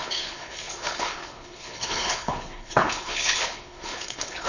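Light metallic clinks and knocks as a small 97cc mini bike engine is worked loose and lifted off its steel frame mount, with sharp clicks at the very start and about three seconds in.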